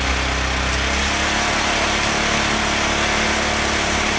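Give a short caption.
Small gasoline engine of a hydraulic log splitter running steadily.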